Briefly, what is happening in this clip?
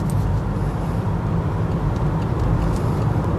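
Car interior road noise while driving: a steady low rumble of tyres and engine heard from inside the cabin, with a few faint clicks and rattles.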